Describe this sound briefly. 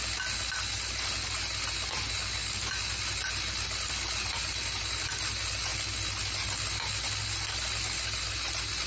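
LEGO Great Ball Contraption module running: its motors drive the chain lift and rotating platform with a steady whir.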